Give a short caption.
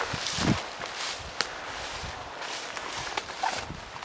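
Footsteps of a person walking outdoors, irregular steps.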